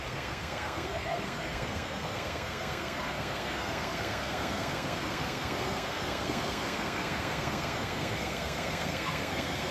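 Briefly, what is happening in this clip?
Creek water rushing steadily over rocks and small cascades.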